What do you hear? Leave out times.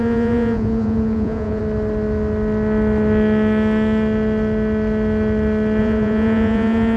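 2009 Triumph Street Triple 675's inline three-cylinder engine through a LeoVince GP 3-2 aftermarket exhaust with its dB-killer fitted, heard from the rider's seat.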